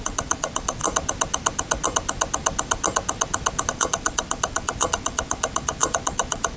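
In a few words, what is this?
watch movement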